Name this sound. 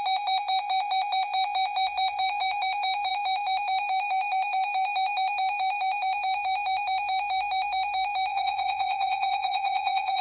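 weather radio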